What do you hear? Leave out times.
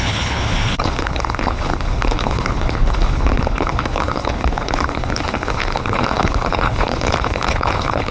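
Steady rain falling.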